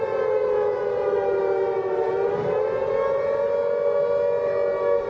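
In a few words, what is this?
siren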